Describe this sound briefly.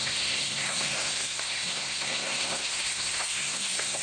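Diced potatoes and carrots frying in hot oil in a wok, a steady sizzle as more pieces are tipped in from a bowl.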